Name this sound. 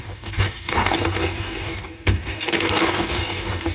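gym chalk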